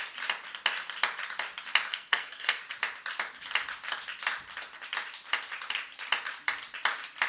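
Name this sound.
audience applause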